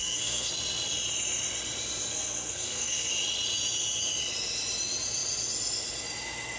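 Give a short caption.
A Shun kitchen knife's edge ground on the 3M Trizact belt of an AMK-75 belt sharpener.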